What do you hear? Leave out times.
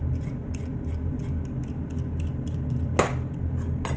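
Vegetable peeler scraping the skin off a potato in quick repeated strokes, over a steady low hum.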